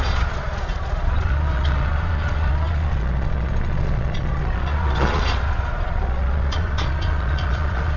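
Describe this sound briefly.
Kubota compact tractor's diesel engine running under load, its engine speed rising and falling as it works.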